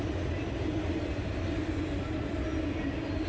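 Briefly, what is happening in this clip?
CSX freight train passing close by.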